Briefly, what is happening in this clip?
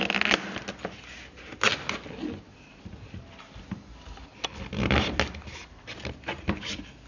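Large kitchen knife cutting through a fleshy banana pseudostem and knocking on a plastic cutting board: irregular scraping slices and knocks in bouts.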